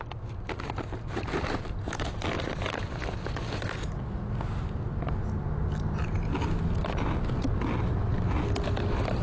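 A chip bag crinkling as potato chips are taken out, and a person crunching and chewing the chips. The sharp crackles are dense for the first four seconds, then thin out to occasional crunches.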